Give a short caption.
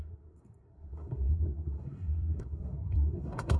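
A hand-cranked Vevor rolling mill passes a silver bar through its rollers.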